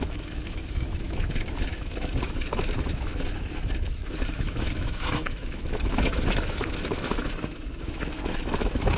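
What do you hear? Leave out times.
Mountain bike descending fast over a dirt and gravel trail: a steady rumble of tyres and wind on the microphone, broken by frequent rattles and knocks as the bike jolts over bumps and stones.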